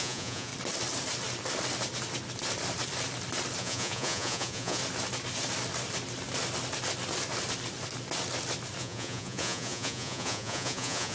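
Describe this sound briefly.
Tissue paper crinkling and tearing as a cat claws and rips at it: an irregular run of rustling with sharper crackles and rips throughout, over a steady low hum.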